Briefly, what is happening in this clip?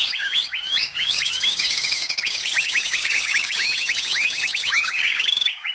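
A bird-luring (pikat) recording of a noisy flock of small birds: a dense, loud chorus of rapid overlapping chirps and calls, made to sound like a commotion of agitated birds that draws others in. It thins out briefly a few times.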